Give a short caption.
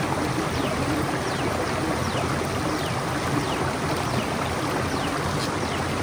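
A creek running steadily over rocks: an even, unbroken rush of flowing water.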